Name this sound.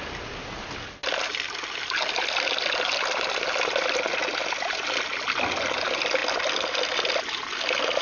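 fountain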